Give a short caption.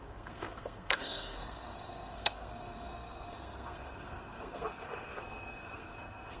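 Battery-powered caulk gun running as it drives a bead of caulk along the sill.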